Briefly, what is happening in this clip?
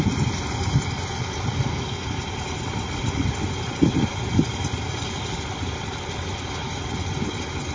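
Diesel engine of a tracked rice-bag carrier idling steadily.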